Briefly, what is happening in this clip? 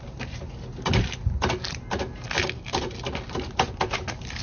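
Floor jack being hand-pumped to lift the car: a long run of quick, irregular metallic clicks and rattles over a faint steady low hum.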